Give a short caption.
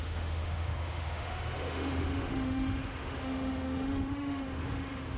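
JCB tracked excavator's diesel engine running steadily under working load as the machine swings and digs.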